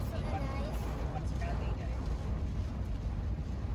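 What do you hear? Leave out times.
Steady low rumble of a car heard from inside its cabin.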